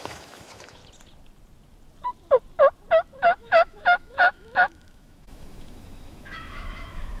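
Turkey yelping: a loud, close series of eight evenly spaced yelps, about three a second, each note dropping in pitch.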